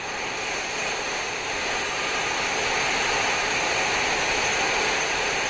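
Steady rushing noise from a freight train passing at a distance, swelling a little partway through, with no distinct horn or clanks.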